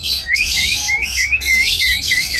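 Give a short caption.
Indian ringneck parakeets chirping and calling nonstop.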